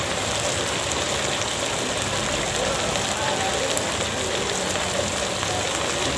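Chopped onions and tomatoes sizzling in hot oil in a kadhai: a steady frying hiss with fine crackles.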